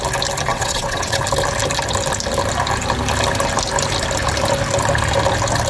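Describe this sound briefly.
Small tabletop water fountain running, water trickling and splashing steadily from spouted pots down into its basin.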